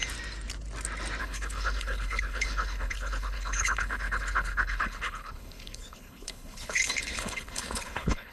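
Dog panting fast and steadily, close by, then a few rustles and a couple of sharp knocks near the end.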